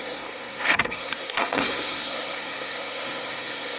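A few sharp knocks and clicks from handling, bunched about a second in, over a steady soft hiss from a pan of chopped vegetables steaming on the stove.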